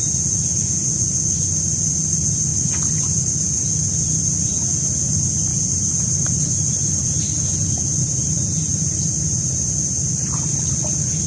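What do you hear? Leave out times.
Steady high-pitched insect drone.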